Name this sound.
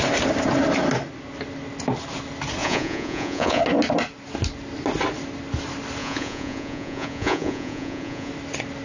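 sewing machine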